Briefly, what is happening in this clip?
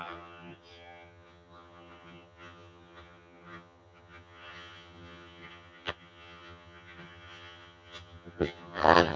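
Footsteps crunching and rustling over scattered debris and through brush and tall weeds, with twigs and leaves crackling.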